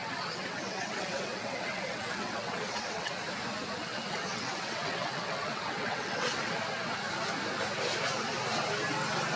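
Steady outdoor background noise with indistinct, distant voices running under it and a few faint ticks; no clear animal call stands out.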